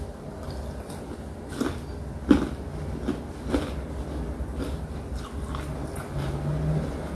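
A person chewing and biting fried stinky tofu close to the microphone, with a few short sharp clicks, the loudest about two seconds in, over a low steady hum.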